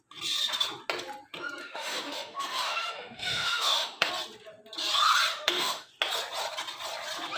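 Spatula scraping and stirring thick curry gravy in a metal kadai, mixing in garam masala, in repeated irregular scrapes with short pauses.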